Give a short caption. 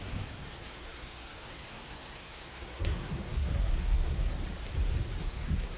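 Steady rain with scattered sharp drop ticks.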